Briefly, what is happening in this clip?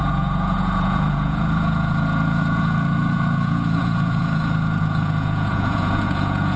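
Motorcycle engine running at a steady cruise.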